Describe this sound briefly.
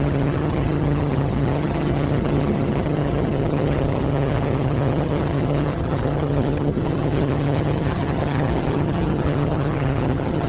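Motorcycle engine running under way.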